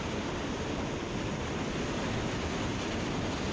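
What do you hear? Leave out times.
Ocean surf breaking and washing over shoreline rocks in a steady, unbroken wash, with wind buffeting the microphone.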